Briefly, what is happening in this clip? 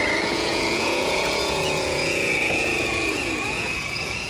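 Electric motor and geared drivetrain of a scale RC rock crawler truck whining as it climbs over rock, its pitch rising and falling repeatedly as the throttle is worked. A steady higher whine sits above it.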